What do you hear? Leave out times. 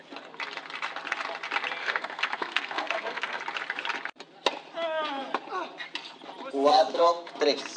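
Tennis match on a clay court.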